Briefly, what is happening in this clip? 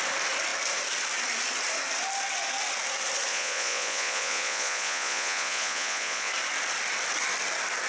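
Audience applauding: many hands clapping in a dense, steady patter, with a couple of brief cheers.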